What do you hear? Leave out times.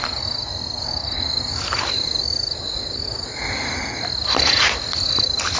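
Insect chirping outdoors.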